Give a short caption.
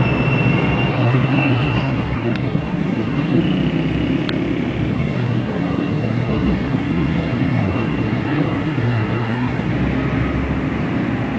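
Busy city road traffic at a junction: a steady mix of car, bus and motorbike engines and tyre noise.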